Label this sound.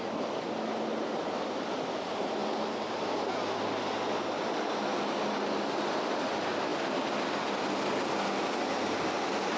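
waves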